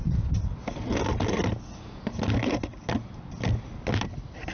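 Handling clatter: irregular knocks and light metallic clinks, about half a dozen over a few seconds, with a low steady rumble underneath.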